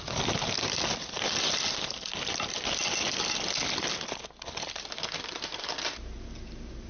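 Kettle-cooked potato chips poured onto a plate, with a dense crinkling and crackling of chips and bag for about four seconds. After a short break it carries on more quietly for a couple of seconds.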